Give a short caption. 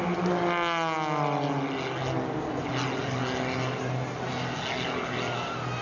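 Single-engine aerobatic propeller plane droning as it flies past.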